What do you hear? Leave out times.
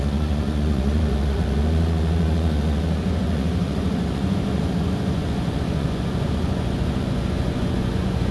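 Iveco Crossway Line bus engine and drivetrain running under way: a steady low drone with a whine that climbs slowly in pitch.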